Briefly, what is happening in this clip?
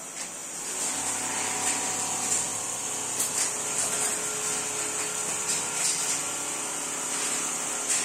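Richpeace single-head computerized quilting machines running, their sewing heads stitching: a steady mechanical drone with several held tones and a high hiss.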